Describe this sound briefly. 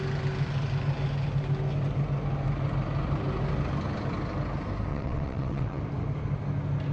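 Heavy diesel machinery running steadily with a low, even hum, faint higher tones coming and going above it.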